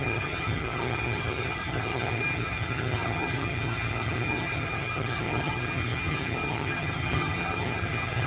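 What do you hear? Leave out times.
Stand mixer's electric motor running steadily, a constant hum with a thin high whine, as its dough hook kneads wet bread dough.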